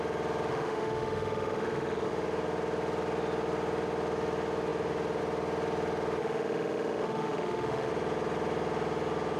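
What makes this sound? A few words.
engine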